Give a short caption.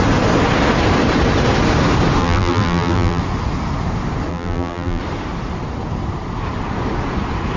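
Ocean surf breaking and washing toward the shore.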